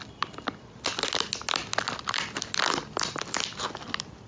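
Plastic snack wrapper crinkled in the hand, a dense run of sharp crackles starting about a second in and stopping just before the end.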